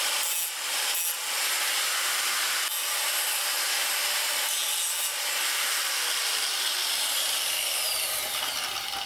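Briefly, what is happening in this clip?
A 4.5-inch angle grinder cutting through a metal bar held in a vise.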